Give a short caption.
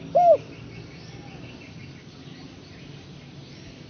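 Spotted dove (tekukur) cooing.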